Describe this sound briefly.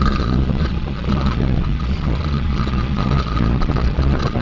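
Wind buffeting the microphone: a continuous low rumble that stays steady throughout.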